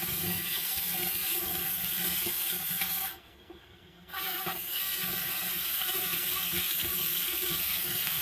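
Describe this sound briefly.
Oxy-fuel cutting torch hissing steadily as it cuts through steel pipe.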